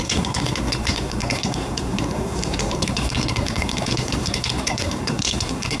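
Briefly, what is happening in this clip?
Fast, continuous typing on a mechanical keyboard with Gateron optical silver linear switches lubed with 205g0 on the stems, under PBT keycaps: a dense stream of keystrokes broken by a few brief pauses.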